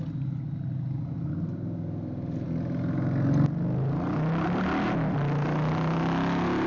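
Motorcycle engine revving as the bike accelerates, getting louder about three seconds in as its pitch climbs.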